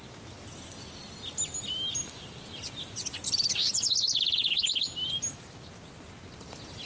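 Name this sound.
bird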